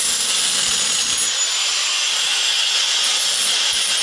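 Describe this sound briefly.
Handheld angle grinder with a cut-off wheel cutting through a perforated steel muffler cover.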